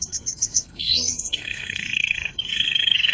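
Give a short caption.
Domestic canary singing.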